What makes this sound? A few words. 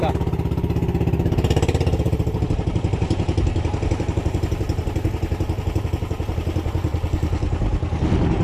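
boat engine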